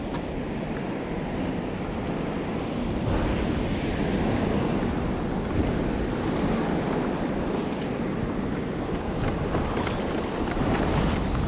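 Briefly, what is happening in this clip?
Wind buffeting the microphone over choppy open sea, with water lapping and splashing against the kayak hull and sharper splashes now and then.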